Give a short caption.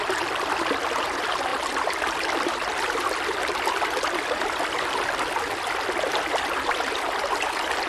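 Steady running-water sound, a stream-like trickle and rush with a fine crackling texture, holding an even level throughout.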